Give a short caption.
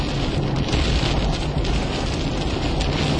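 Rain hitting the windshield and roof of a moving car, over steady road and engine noise inside the cabin.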